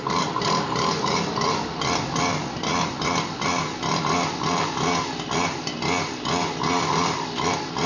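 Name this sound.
power tool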